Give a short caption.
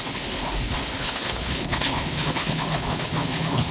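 Ballpoint pen writing on a paper notepad: faint, quick scratching strokes.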